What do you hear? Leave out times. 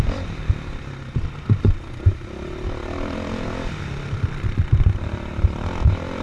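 Kawasaki KX450F single-cylinder four-stroke motocross engine revving up and down as the bike is ridden hard, heard from an onboard camera, with frequent short low thumps through it.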